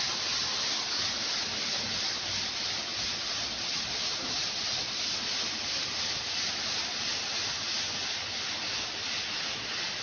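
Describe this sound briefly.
Escorts Hydra 10 pick-and-carry crane's diesel engine running steadily under load as the crane lifts a bundle of stone slabs, an even mechanical noise with a strong hiss.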